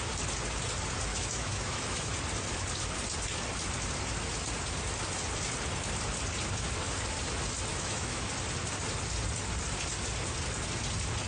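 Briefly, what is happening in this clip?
Steady rain falling: an even hiss dotted with many fine drop ticks, with a low rumble underneath.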